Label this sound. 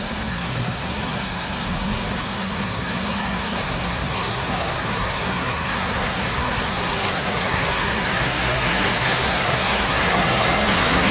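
steam train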